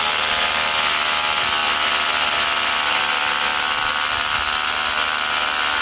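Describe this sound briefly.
Hammer drill boring into concrete.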